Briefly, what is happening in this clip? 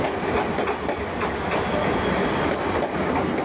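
South Western Railway Desiro electric multiple unit running past along the platform, its wheels clattering over the rail joints in quick runs of clicks over a steady hum.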